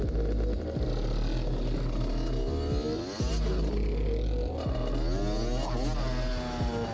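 Small dirt bike engine being ridden hard over gravel, its pitch rising and falling several times as the throttle is worked.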